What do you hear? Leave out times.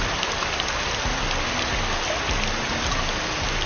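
Steady rain sound, an even hiss dotted with scattered sharp drop ticks, with faint low wavering tones underneath.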